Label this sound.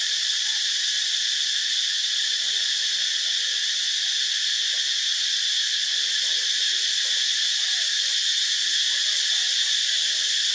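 insects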